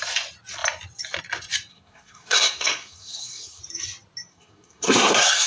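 Stainless steel kitchenware clinking: a few short metal clinks, then near the end a longer, louder metal scrape and clatter as the steel plate covering a steel pot is lifted off.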